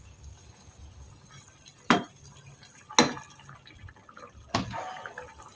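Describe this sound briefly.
Steel spoon stirring a wet curd-and-tomato masala in an aluminium pressure cooker: about six sharp clinks of the spoon against the pot, with soft wet stirring sounds between.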